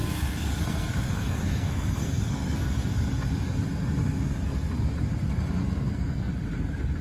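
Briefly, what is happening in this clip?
Danish DSB class Q steam locomotive Q 350 on the move while shunting.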